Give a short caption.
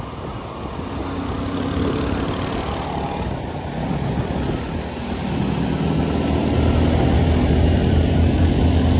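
Motor scooter engine running with road and wind noise while riding in traffic.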